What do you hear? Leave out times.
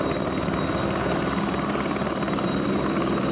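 Airbus Helicopters AS350B3 Ecureuil's single turboshaft engine and three-blade main rotor running at flight power as it hovers and descends to land, with a steady high whine over the rotor noise.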